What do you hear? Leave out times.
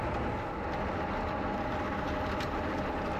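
A Massey Ferguson 178 tractor and the trailed manure spreader it drives running steadily while spreading chicken manure: a continuous mechanical drone with a steady whine through it.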